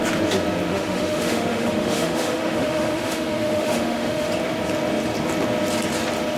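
Steady hum with scattered short, high clicks at irregular intervals, about ten in all.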